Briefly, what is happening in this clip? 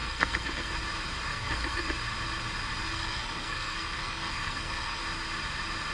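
Steady hiss of background recording noise.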